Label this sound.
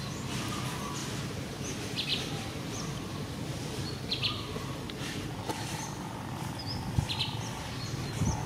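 ambience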